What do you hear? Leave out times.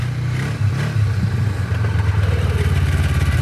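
Yamaha snowmobile engine running as it is ridden.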